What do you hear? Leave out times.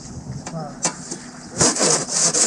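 Gloved hand rubbing across a dusty pane of old window glass.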